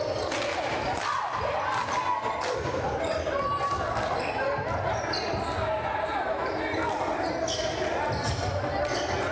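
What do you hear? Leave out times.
A basketball dribbling and bouncing on a hardwood gym floor during live play, a string of short sharp knocks, with players' and spectators' voices throughout.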